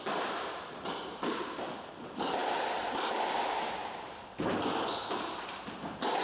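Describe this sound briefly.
A squash rally.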